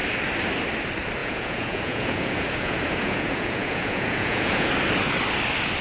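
Small Lake Michigan waves breaking and washing up onto a sandy shore: a steady surf hiss that eases and swells again about four seconds in.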